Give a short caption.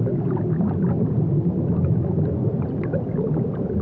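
Aquarium water bubbling and gurgling: a steady low rush with frequent small pops of bubbles.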